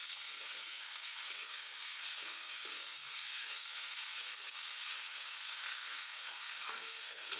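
Chopped onion, beans and carrots sizzling steadily in hot oil in a metal kadai, with a steel spatula stirring them and scraping against the pan now and then.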